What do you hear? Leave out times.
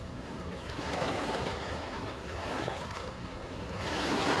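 Ocean waves washing in.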